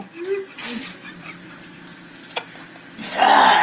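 A man drinking from a bottle, quiet for most of the time, then a loud breathy gasp near the end as he comes off the bottle after gulping straight lemon juice.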